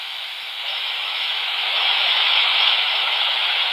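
Static hiss from a Magnum 1012 handheld 11-metre transceiver's speaker, tuned to 27.555 MHz, swelling over about two seconds and then easing off.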